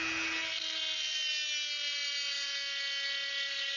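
Dremel 300 rotary tool running at mid speed, its bit melting and carving through a plastic model panel. A steady whine that sags slightly in pitch over the first couple of seconds.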